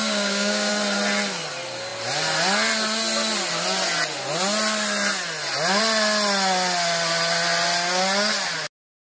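Two-stroke chainsaw running at high revs as it carves into wood, its engine note dropping three times as the throttle is eased and rising again as it opens. The sound cuts off suddenly near the end.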